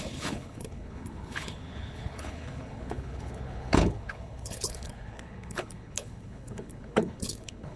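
A car door being shut with a single loud thump about halfway through, followed by keys jangling and a few small clicks.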